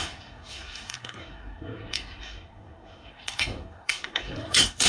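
Small clicks and taps from hands handling the opened phone's internal parts and a thin clear plastic film, with a quick run of sharp clicks in the last second and a half.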